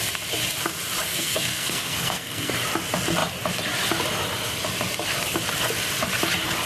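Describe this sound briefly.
Chicken pieces sizzling as they fry in hot oil and spices in a large pot, with a steady hiss. A wooden spoon stirs them, knocking and scraping against the pot in many short ticks.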